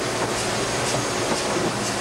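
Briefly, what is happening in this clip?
Liebherr R962 hydraulic excavator's diesel engine running steadily under load as its bucket digs into soil, with repeated clicks and clanks from the bucket and linkage.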